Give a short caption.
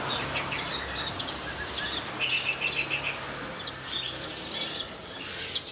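Caged songbirds chirping in short high notes, over a steady rustle of wings flapping.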